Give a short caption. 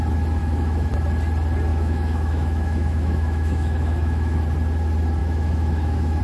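Open tour boat's engine running steadily under way: a constant low drone with a faint steady whine on top.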